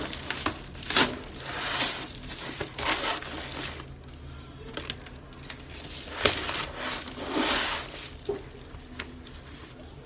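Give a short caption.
Padded paper bubble mailer crinkling and tearing as it is handled and ripped open by hand.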